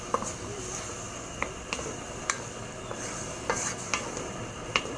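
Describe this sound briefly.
Wooden spatula stirring sausage and cream in an aluminium wok.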